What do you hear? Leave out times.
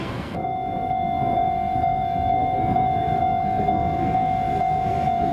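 Osaka Metro 30000A series electric train running, its traction-motor whine falling steadily in pitch as the train slows, with wheel clicks over the rail joints.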